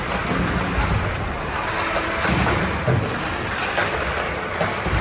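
Ice hockey practice: skates scraping on the ice, with sharp clacks of sticks and pucks over a steady background noise. The two loudest clacks come about three and four seconds in, ringing in the large arena.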